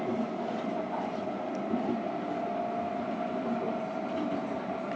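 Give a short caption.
Edinburgh tram (CAF Urbos 3) heard from inside the passenger saloon while running.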